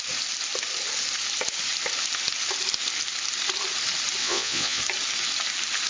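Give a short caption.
Hot oil sizzling steadily in a pan with tempering spices as diced onion is scraped into it off a wooden cutting board with a wooden spatula, with light scrapes and taps of the spatula on the board.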